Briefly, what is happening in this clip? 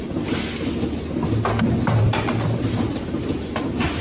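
White plastic calf-feeding buckets knocking and clattering on a concrete floor as they are handled.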